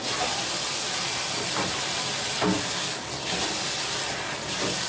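Kitchen tap running into a steel sink, a steady hiss of water, while a flatbread is wetted under it. A single knock sounds about two and a half seconds in.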